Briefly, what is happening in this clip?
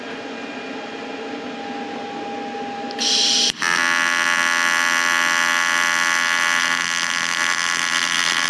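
AC TIG welding arc on aluminium sheet from a YesWelder CT2050.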